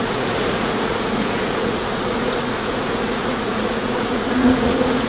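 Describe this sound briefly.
Steady, dense buzzing of a large mass of honeybees stirred up as their comb is cut out and lifted by hand.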